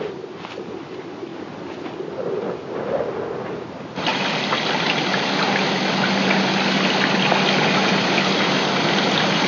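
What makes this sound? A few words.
machinery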